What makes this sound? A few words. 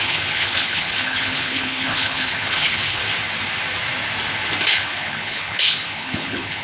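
pouring water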